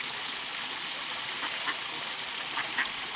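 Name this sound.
duckling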